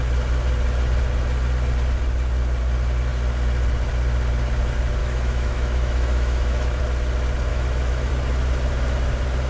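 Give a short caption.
A 1977 Mercedes 206D van's four-cylinder diesel engine running steadily under way, heard from inside the cab with a strong low drone and road noise.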